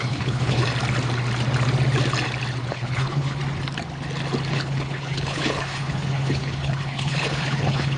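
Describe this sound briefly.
Motorboat engine running steadily as the boat speeds over the water.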